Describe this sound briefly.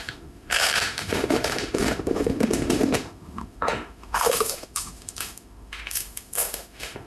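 Small plastic containers of beads and glitter being handled and shaken out over slime: irregular bursts of rattling and crackling, with sharp clicks and knocks as the containers are tapped and set down.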